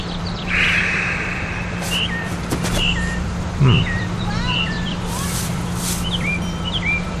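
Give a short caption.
Birds chirping in repeated short calls.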